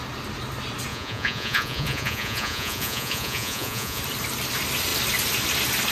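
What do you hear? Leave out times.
Sliced eggplant tipped into a wok of hot deep-frying oil, the oil sizzling and bubbling, growing louder after the slices go in, over a steady low rumble.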